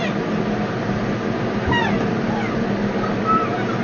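A cat meowing in short calls that fall in pitch, one right at the start and another about two seconds in, over a steady background hiss.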